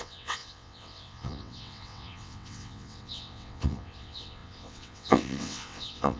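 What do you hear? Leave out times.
Birds chirping on and off, with several sharp knocks and clatters spread through.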